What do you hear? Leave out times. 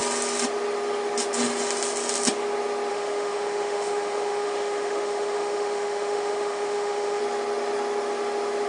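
Arc welding steel, with rebar and pipe being welded onto a rebar door frame.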